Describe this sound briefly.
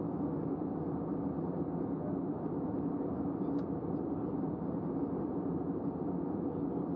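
Cabin noise inside an Airbus A320neo in flight, heard from a window seat over the wing: the steady rumble of airflow and its Pratt & Whitney PW1127G geared turbofan engines, with a low hum and no change in level.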